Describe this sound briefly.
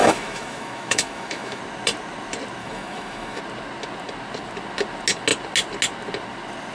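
Irregular small clicks, taps and light scraping.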